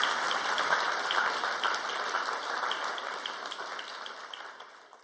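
Audience applauding at the end of a talk, loud at first and dying away gradually.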